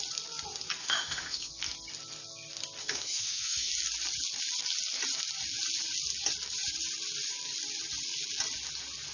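Ginger-garlic paste sizzling as it fries in hot oil with mustard seeds and cumin in a kadhai, stirred with a metal slotted spoon. The sizzle swells into a steady hiss about two and a half seconds in.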